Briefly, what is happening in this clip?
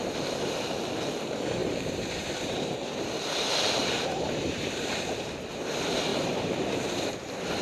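Wind rushing over the microphone of a skier's camera during a downhill run.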